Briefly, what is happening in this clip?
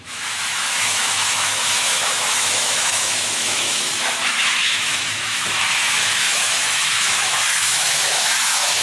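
Handheld shower head spraying water onto a dog's soapy coat, rinsing out the shampoo.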